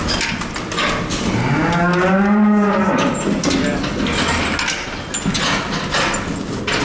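One of the penned cattle moos once, a long call that rises in pitch and then holds, starting about one and a half seconds in. Short knocks and clanks sound here and there around it.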